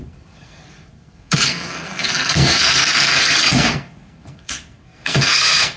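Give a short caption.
Ridgid cordless drill-driver running in three bursts as it drives wood screws into plywood.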